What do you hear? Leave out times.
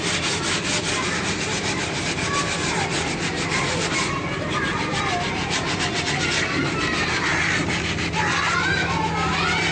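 Sandpaper rubbing fast back and forth over a sheesham (Indian rosewood) tea trolley, an even scratchy rasping.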